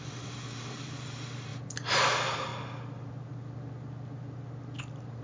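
A man breathes in slowly, then lets out one long sigh about two seconds in while savouring a sip of whisky. There is a faint click near the end.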